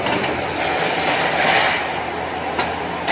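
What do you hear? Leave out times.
Rollforming line running with a steady mechanical din while it forms steel CD drywall profiles, with several sharp metallic clanks as the profiles come off onto the exit table.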